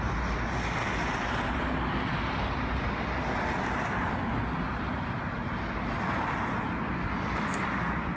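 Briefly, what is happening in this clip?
Cars driving along a road one after another.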